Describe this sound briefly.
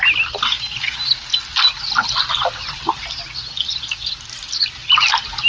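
Many songbirds singing and calling at once, a steady stream of short chirps and trills, with water dripping and trickling from the canoe's paddle strokes.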